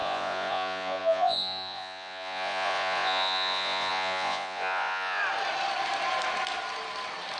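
A referee's whistle blows a steady shrill note for about a second, starting about a second in, and again briefly near the halfway point, with a sharp smack just before the first blast. Voices shout and call across a large, echoing arena hall throughout.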